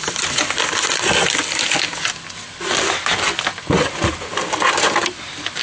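Clear plastic bait packaging crinkling and rustling as it is handled, with irregular crackles and a dull knock about four seconds in.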